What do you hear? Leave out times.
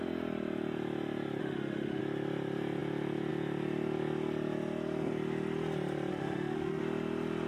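Polaris Predator 500 ATV's single-cylinder four-stroke engine running under way.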